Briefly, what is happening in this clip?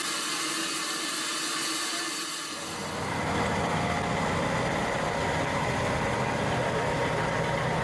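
Steady hiss of steam leaking around the cylinders of a saddle-tank steam locomotive standing at rest.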